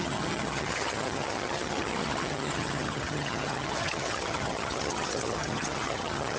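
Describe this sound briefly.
Sea waves washing in at the shore, a steady rushing noise, with wind buffeting the microphone in gusts.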